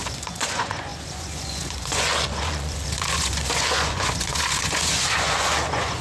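Hands crumbling and scooping dry, gritty brown dirt with small lumps: a few sharp crunches as lumps break, and gritty hissing as handfuls of dusty soil pour back into the tub, busiest from about three to five and a half seconds in.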